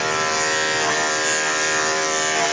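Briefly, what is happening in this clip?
Electric dog grooming clippers running with a steady even hum as they clip a Scottish terrier's coat.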